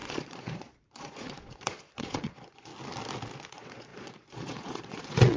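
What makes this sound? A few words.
plastic bag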